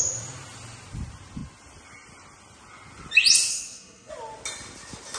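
Young macaques giving short high-pitched squeaks: one rising squeal at the start and another about three and a half seconds in.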